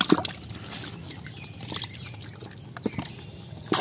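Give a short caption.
Muddy water splashing and sloshing in short irregular strokes as hands scoop live catfish out of a small flooded pit.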